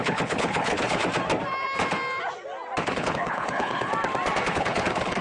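Automatic rifle fired into the air in long rapid bursts, stopping for about a second near the middle and then firing again, with crowd voices crying out over it.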